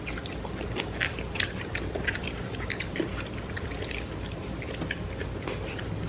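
Close-up chewing and biting of fresh orange segments by two people: a scatter of short, irregular mouth clicks and smacks.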